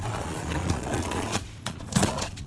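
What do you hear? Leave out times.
Packing tape on a cardboard shipping box being cut and pulled open, with handling noise and a few sharp clicks.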